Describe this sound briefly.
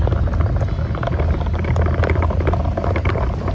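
Plastic toy tractor wheels rolling over dirt, grit and dry leaves, giving a run of irregular crackles and clicks over a steady low rumble.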